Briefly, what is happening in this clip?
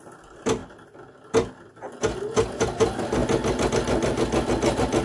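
Brother PE800 embroidery machine stitching a border on felt.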